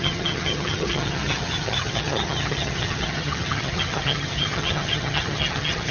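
Muddy water rushing steadily through a narrow gap in a mud-and-net channel dam. A high, thin chirp repeats about four times a second throughout.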